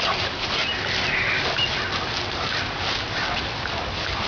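Rustling and footsteps in long grass, with irregular light clicks, over a steady hiss. A few short, high chirps come through about one and a half seconds in.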